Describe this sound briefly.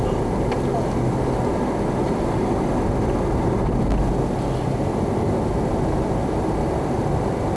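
Steady road and engine rumble of a car driving, heard inside the cabin.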